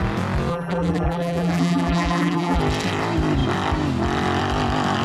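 Off-road race car engine revving hard, its pitch rising and falling as it is pushed through the gears.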